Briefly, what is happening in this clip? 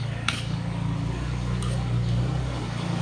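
A steady low hum with a few light clicks of a spoon against a plate.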